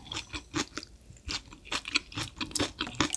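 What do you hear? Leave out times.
Close-miked eating of spicy malatang noodle soup: rapid, crunchy, wet chewing.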